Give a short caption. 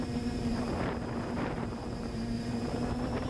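FPV multirotor drone's electric motors and propellers humming at a steady pitch in flight, heard from its onboard camera, with gusty wind noise on the microphone.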